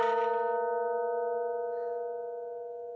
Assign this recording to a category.
Sound effects > Objects / House appliances